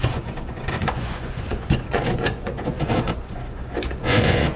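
Wrench tightening the nut of a stainless steel dishwasher supply line onto the water shutoff valve: irregular small metal clicks and scrapes, with a brief rustling scrape near the end.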